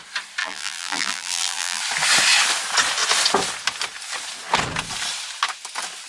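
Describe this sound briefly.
Scattered clicks and knocks.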